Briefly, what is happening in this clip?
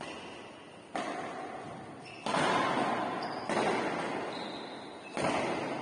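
Badminton rackets hitting a shuttlecock back and forth in a rally.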